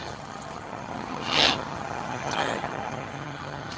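Steady low outdoor hum of distant traffic, with one brief rustle about one and a half seconds in.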